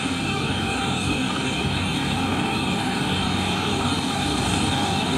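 Rice combine harvester's engine running with a steady drone while it cuts the crop.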